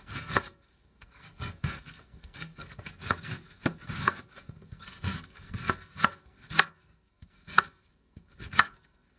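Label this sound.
knife chopping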